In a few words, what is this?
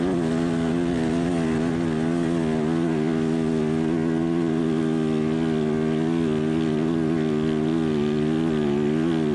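motor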